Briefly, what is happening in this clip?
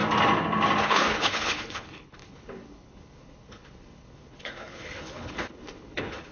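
Kitchen wall oven door pulled open with a thump.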